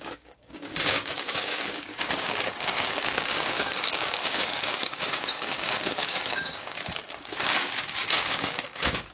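Clear plastic inner bag of crunchy muesli crinkling and rustling as it is handled, for about eight seconds.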